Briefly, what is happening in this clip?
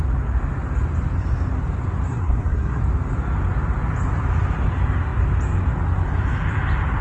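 Outdoor rural dawn ambience.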